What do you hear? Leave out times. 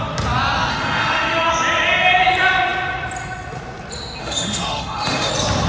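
Basketball being dribbled and bounced on a hardwood gym floor, with players' voices calling out across a large echoing hall.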